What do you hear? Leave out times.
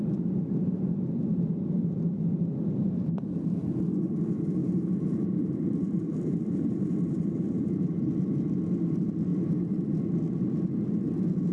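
Jet airliner heard from inside the passenger cabin while it is on the ground before its takeoff run: a steady, loud low rumble of the engines.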